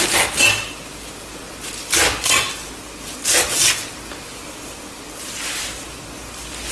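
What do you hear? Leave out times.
Chef's knife chopping a stack of perilla leaves on a wooden cutting board: runs of quick, sharp knocks of the blade on the board, with short pauses between runs.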